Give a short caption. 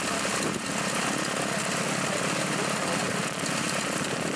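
Harvard IIB trainer's Pratt & Whitney R-1340 Wasp nine-cylinder radial engine running steadily at idle, the aircraft standing still.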